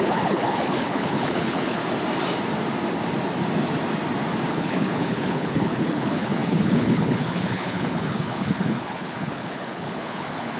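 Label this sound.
train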